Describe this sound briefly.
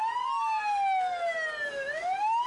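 Several emergency-vehicle sirens wailing at once, overlapping as police cars and fire trucks drive past, their pitches rising and falling.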